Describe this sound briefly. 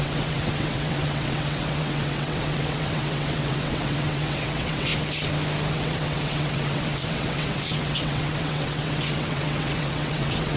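Hiss from the audio of a scrambled analog pay-TV broadcast recorded on VHS, with a steady low hum and a faint high whine.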